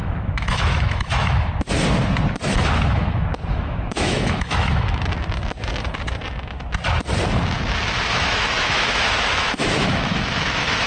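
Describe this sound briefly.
Aerial fireworks display: shells bursting one after another in rapid, irregular succession.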